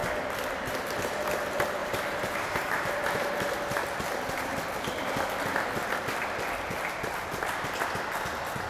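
Steady applause from many hands, from spectators and from the handball players themselves clapping at the end of the match.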